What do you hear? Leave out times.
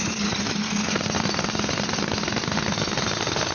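Pneumatic rock drill run by an air compressor, hammering and boring a hole into sandstone: a loud, steady, dense rattle.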